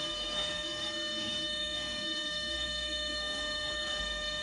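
Room tone: a steady faint electrical whine made of several fixed high tones over a low hiss, with a little low rumble.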